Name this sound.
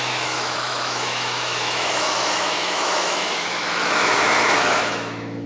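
hair dryer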